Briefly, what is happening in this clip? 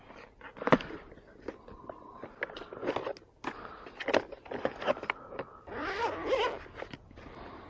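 Shooting gear being handled by hand: scattered clicks and knocks from an open hard case and its cartridges, with rustling.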